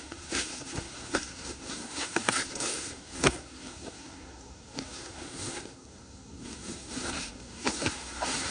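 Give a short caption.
Waterproof ground sheet and fabric gear bags rustling and scuffing as they are handled, with scattered light clicks and taps.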